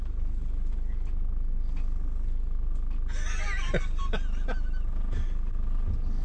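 Low, steady rumble inside the cab of a Mercedes Sprinter van crawling along a rough woodland track. A few knocks come through, and a short high wavering sound is heard about halfway.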